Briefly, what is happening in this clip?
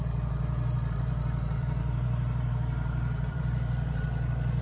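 Twin-turbocharged Audi R8 cold start.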